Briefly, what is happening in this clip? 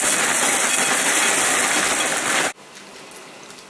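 Dry hoop-shaped cereal poured from a box into a bowl.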